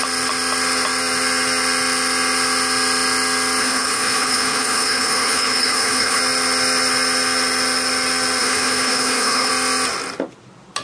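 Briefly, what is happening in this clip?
Small 12 V DC motor of a DIY mini drill press spinning a micro drill bit, giving a steady high whine.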